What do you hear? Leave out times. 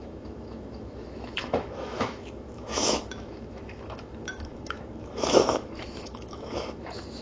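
Close-miked eating sounds: a person chewing and biting with small wet clicks, broken by several louder crunchy bursts.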